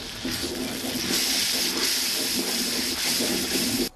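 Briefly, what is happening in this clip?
Tomato gravy sizzling and bubbling hard in a pan as raw eggs are slipped into it.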